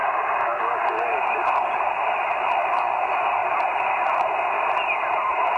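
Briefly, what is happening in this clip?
Elecraft KX2 transceiver's speaker playing 20-metre single-sideband band audio: narrow, telephone-like hiss with distorted voices of distant stations as the receiver is tuned across the band.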